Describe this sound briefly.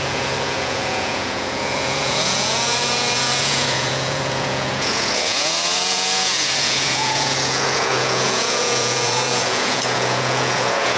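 Chainsaw revving up and dropping back in short bursts, several times.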